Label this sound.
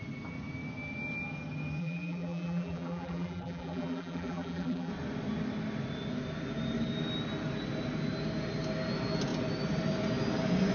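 turbine engine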